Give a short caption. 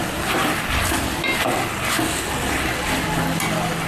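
A metal spoon stirring chilli chicken in a metal pot, with irregular clinks and scrapes against the pot, over a faint sizzle from the pan on a low flame.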